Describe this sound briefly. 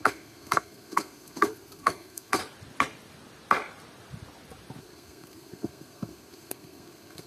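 A short scraping rustle.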